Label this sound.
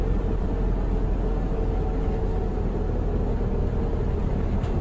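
bus engine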